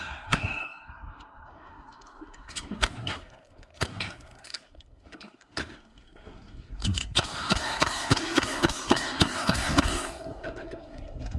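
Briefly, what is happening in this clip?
A string of gunshots in quick bursts, each answered by the ring of struck steel targets at a few fixed pitches.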